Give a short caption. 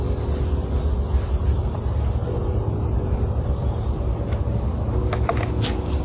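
A steady chorus of crickets over a low, steady rumble.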